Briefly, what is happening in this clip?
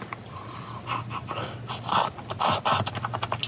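Close-up chewing and biting sounds of someone eating cheese Buldak cup noodles and a sausage on a stick, in irregular short crunches and chews with quiet pauses between.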